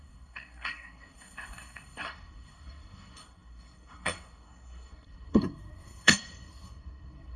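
Ceramic mugs, a teacup and a glass cup clinking and knocking as they are set down on a cabinet shelf: a run of light clinks, then three sharper knocks in the second half, the last two the loudest.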